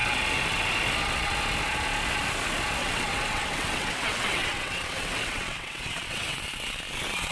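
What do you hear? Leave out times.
Two-stroke Zenoah gas engine of an RC boat running at speed.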